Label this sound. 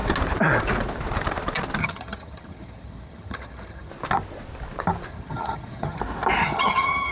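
rooster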